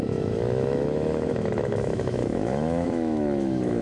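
125 cc pit bike engine revving under the throttle: its pitch rises and eases off in the first two seconds, then sweeps up sharply near three seconds and falls away again.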